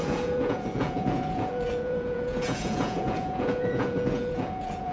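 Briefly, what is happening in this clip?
Passenger train coaches rolling past with a steady clickety-clack of wheels over rail joints, while a level-crossing warning alarm repeats a high-low two-tone chime.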